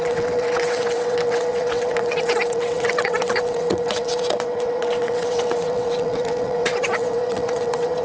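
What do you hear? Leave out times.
Cardboard packaging and plastic wrap crinkling and rustling with scattered crackles as a box is unpacked by hand, over a steady hum.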